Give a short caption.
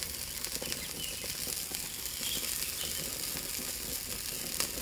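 Tomahawk steak sizzling over hot charcoal on a cast-iron grill, a steady hiss with scattered crackles and pops of dripping fat.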